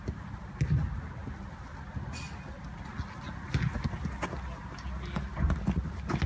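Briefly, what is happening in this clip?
Futsal ball being kicked and bouncing during play: sharp, irregular thuds scattered throughout.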